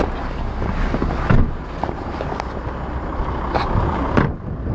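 Camera being handled and jostled: rustling and a few sharp knocks, the loudest about one and a half seconds in, over a steady low rumble.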